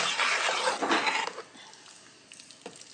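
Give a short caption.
Metal spoon stirring a wet, milky dressing mixture in a baking pan, scraping and clinking against the pan in irregular strokes, with squelching from the soaked mix.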